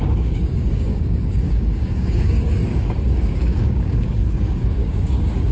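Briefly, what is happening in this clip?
Freight cars of a long manifest train rolling through a grade crossing: a steady, loud, low rumble of steel wheels on the rails.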